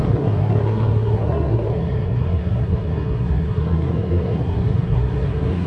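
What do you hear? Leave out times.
Outdoor town-square ambience.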